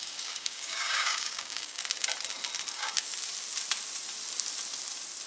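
Egg paratha frying in oil on an iron tawa: a steady sizzle dotted with small pops and crackles.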